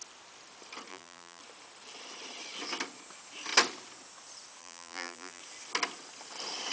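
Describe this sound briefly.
Radio-controlled scale crawler driving slowly over dirt, rocks and logs: its small electric drive motor whines faintly under scattered knocks and crunches from the tyres and chassis on stones.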